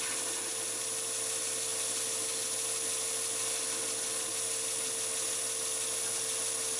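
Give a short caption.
Mini metal lathe running steadily at about 835 rpm with a constant high motor whine, its four-jaw chuck spinning while the thread undercut is turned on an aluminium part.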